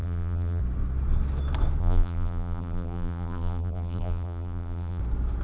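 Steady low rumble of a car in motion, heard from inside the cabin, with faint voices in the background.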